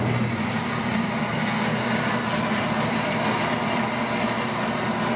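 Lockformer 24-S bandsaw running steadily at speed with its blade running free, a motor hum under the whir of the blade and band wheels; it runs smoothly.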